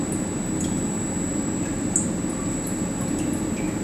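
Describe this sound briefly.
Watson-Marlow peristaltic chlorine dosing pump running steadily during a flow-calibration run, a low hum with a thin high whine. Faint irregular drips of liquid are scattered through it.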